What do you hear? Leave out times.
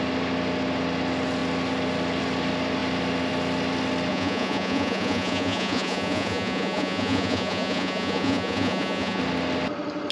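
DAF combi jet-vac tanker's engine and vacuum pump running steadily.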